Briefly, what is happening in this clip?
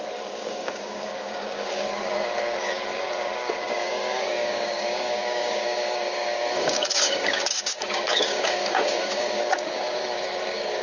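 A steady mechanical hum made of several fixed tones.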